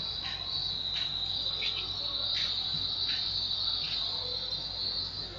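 A faint, steady high-pitched trill like insects, with soft pulses about every two-thirds of a second over low room noise.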